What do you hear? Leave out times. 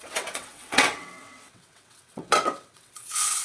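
Food sizzling in a frying pan.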